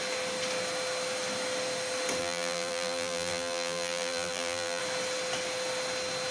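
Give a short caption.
Steady hum of running factory machinery, a constant whine over an even rush of noise, with faint ticks here and there.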